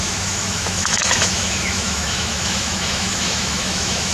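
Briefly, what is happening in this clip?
Outdoor ambience.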